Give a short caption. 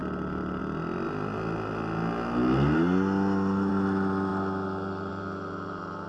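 Single-cylinder two-stroke Desert Aircraft DA-50 gasoline engine on an RC Yak 55M aerobatic plane, running at a steady low throttle.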